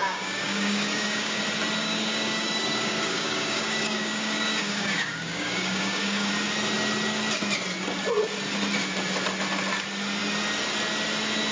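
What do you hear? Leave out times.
Breville centrifugal juicer's motor running with a steady whine. Its pitch sags and recovers several times as greens are forced down the feed chute with the pusher.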